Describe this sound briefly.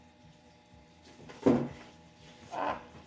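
Handling noise from reaching into a shipping box for graded comic slabs.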